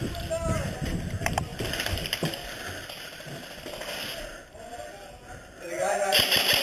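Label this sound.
airsoft gun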